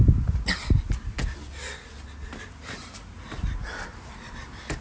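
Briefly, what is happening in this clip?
Panting and thuds from a man doing burpees.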